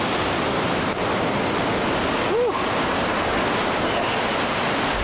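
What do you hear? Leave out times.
Steady wash of sea surf, with wind on the microphone.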